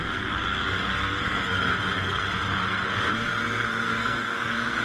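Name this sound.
motocross bike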